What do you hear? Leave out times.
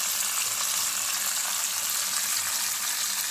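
Hot oil sizzling steadily around a whole spice-rubbed fish shallow-frying in a nonstick pan, with scattered small crackles.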